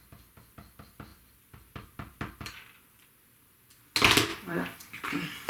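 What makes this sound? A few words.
glue bottle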